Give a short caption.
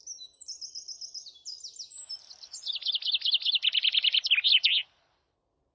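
Common nightingale singing: phrases of high chirps and fast trills with short pauses between them.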